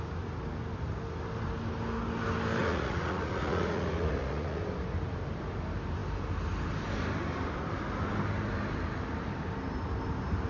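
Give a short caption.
Road traffic in a slow queue: car engines and a double-decker bus's engine running at crawling speed. The hum is steady.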